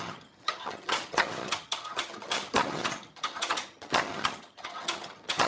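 Interior door shoved again and again against a metal swing-bar door guard, banging and rattling in an irregular run of knocks, about two to three a second. The guard is being forced and is getting weak.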